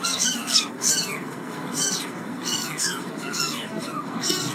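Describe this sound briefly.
Ducklings peeping in quick high calls.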